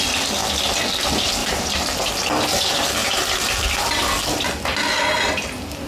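Rohu fish steaks sizzling and crackling in hot oil in an aluminium kadai, with scattered clicks and scrapes of a metal spatula as the pieces are lifted out. The sizzle dies down about five and a half seconds in, once the pan is empty of fish.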